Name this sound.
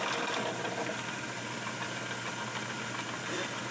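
drill press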